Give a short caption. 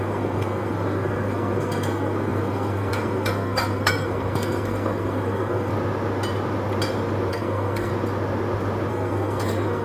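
A person eating with his hand: chewing and lip-smacking.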